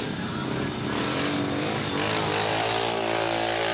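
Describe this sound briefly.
ATV engines revving hard in deep mud, the pitch climbing and dropping again and again as the quads spin their tyres and push through.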